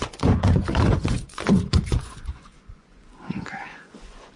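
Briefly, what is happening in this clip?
A rapid run of thumps and knocks on a plastic kayak deck as a freshly landed walleye is handled and unhooked, the fish knocking against the hull.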